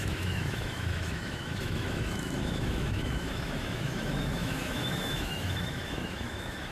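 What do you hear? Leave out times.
Car engine and tyre rumble heard from inside the cabin while driving slowly, a steady low rumble.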